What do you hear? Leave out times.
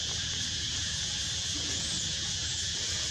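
A steady, high-pitched insect chorus, with a few short, high chirps over it.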